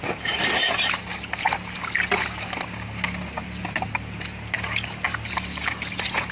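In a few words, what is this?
chopping and washing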